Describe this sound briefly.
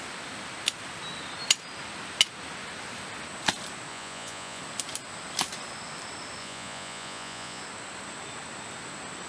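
Broad-bladed knife chopping into the soil to dig a hole.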